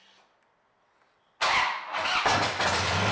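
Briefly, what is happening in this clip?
A 2009 Harley-Davidson Dyna Low Rider's Twin Cam V-twin is switched on and started.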